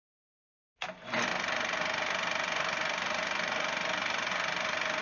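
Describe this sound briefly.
Old film projector running.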